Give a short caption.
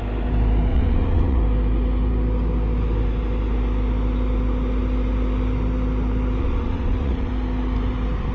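Hyundai R140LC-9 crawler excavator's diesel engine running steadily under load while it digs and swings sand, a continuous drone with no sharp knocks.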